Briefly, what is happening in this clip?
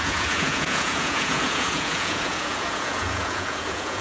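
Lionel O gauge toy trains running on three-rail tinplate track: a steady running noise of wheels and motors.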